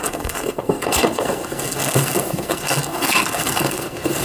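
Plastic wrapping and cardboard packaging rustling as they are handled, with a few sharp clicks and taps, the loudest about three seconds in.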